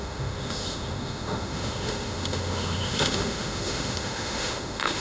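Axial SCX10 RC crawler truck with a Holmes Hobbies Torquemaster 27T brushed motor, crawling slowly over brick edging, its drivetrain and tyres faint and low. A single sharp click or knock about four and a half seconds in.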